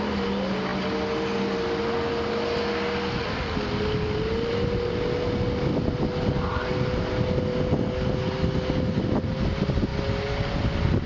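Outboard motors of several bass boats running at speed as they pull away. The engine whine rises in pitch twice early on and then holds steady, with gusts of wind on the microphone growing in the second half.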